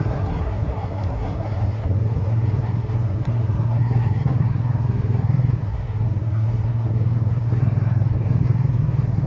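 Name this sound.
utility vehicle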